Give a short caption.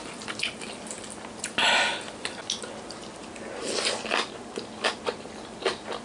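Chewing and crunching a mouthful of yeolmu (young summer radish) kimchi bibimbap, with many short wet clicks and smacks of the mouth.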